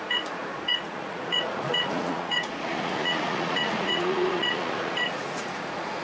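Telephone keypad beeps as a number is dialled: about eleven short beeps of the same pitch, one per key press, spread irregularly over about six seconds.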